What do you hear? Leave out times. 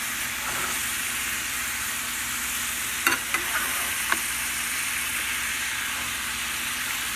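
Chicken pieces sizzling steadily in oil in a stainless steel pan, with a few sharp clinks of a slotted metal spatula against the pan as the pieces are stirred and turned.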